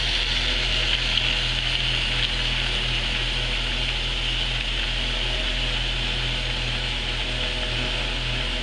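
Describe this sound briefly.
An HO scale model train running along the track: a steady mechanical whir and hiss over a constant electrical hum.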